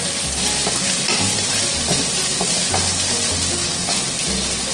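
Bacon and mixed vegetables sizzling in a nonstick wok as a wooden spatula stirs them, with a steady frying hiss and a few light taps and scrapes of the spatula on the pan.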